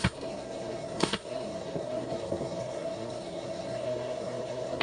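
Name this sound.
air compressor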